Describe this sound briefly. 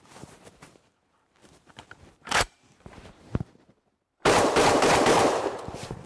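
SRM 1216 semi-automatic 12-gauge shotgun fired in quick strings.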